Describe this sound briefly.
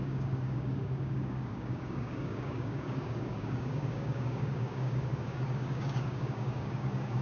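R142 subway train standing at an underground platform, its equipment giving a loud, steady low hum.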